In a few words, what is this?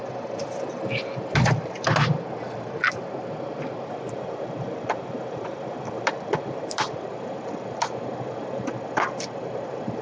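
laptop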